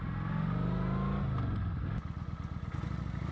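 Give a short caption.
Motorcycle engine under way, its pitch rising and falling several times as the rider opens and closes the throttle and changes gear.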